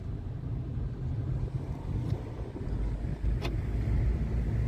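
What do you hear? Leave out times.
Car cabin noise while driving.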